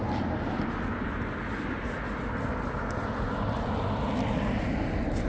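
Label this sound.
road traffic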